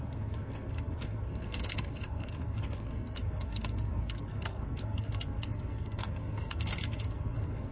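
Irregular small metallic clicks and jangles of a metal fishing jig's hooks and rings as it is worked free by hand. A steady low hum runs underneath.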